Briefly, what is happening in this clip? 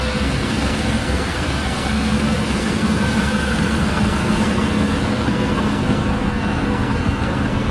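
2015 Ford Mondeo's naturally aspirated 2.0-litre 16-valve inline-four idling steadily.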